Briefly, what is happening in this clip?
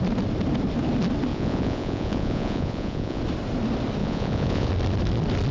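Motorcycle riding, with heavy wind rush on the mic over the engine.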